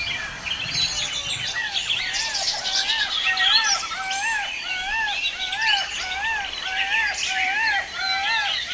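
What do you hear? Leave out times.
Forest birdsong.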